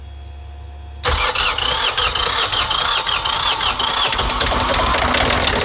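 A three-cylinder marine diesel engine catches suddenly about a second in, after a faint low hum, and runs loud and rough, with a high repeating chirp over it for the next few seconds. The owner takes the rough running for a missing cylinder, and later suspects a stuck valve or lifter.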